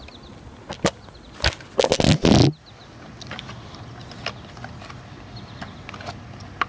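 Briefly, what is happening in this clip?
Close handling knocks and clatter right at the microphone: a few sharp knocks.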